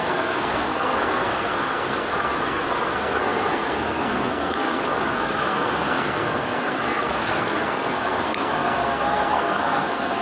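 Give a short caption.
Outdoor ambience.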